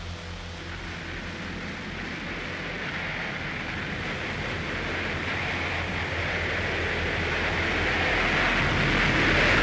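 Dark droning noise intro of a black metal track: a steady low hum under a rumbling hiss that swells steadily louder.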